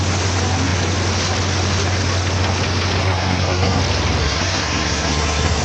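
Tour boat's engine running with a steady low hum, under the constant rush of propeller wash churning the water at the stern.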